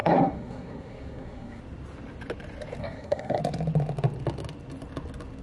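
A glass jar set down on a countertop with one sharp clunk, then thick blended smoothie pouring from a blender cup into the jar, a wet pouring sound for about a second near the middle.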